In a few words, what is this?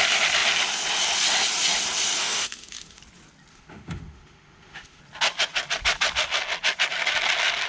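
hose spray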